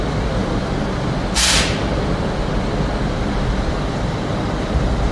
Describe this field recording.
Recorded with Zoom H6 under bridge along the canal across from the steam releasing factory.